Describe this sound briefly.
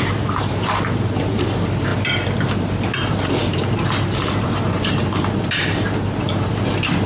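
Chewing and crunching of food at close range, with scattered short clicks of a metal fork against a plate.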